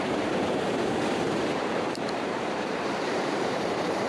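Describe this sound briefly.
Steady rush of ocean surf washing against the coast, with no distinct events.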